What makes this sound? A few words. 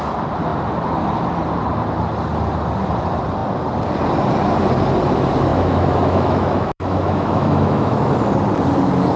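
machine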